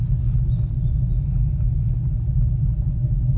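Steady low rumble inside a Miyajima Ropeway gondola cabin as it travels along the cable, with a faint steady hum over it.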